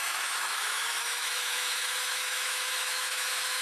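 Power drill spinning an abrasive Dingleberry ball hone inside a valve guide of an aluminium cylinder head: a steady, even whir with a faint constant tone and no change in speed. The hone is smoothing and crosshatching the guide bore.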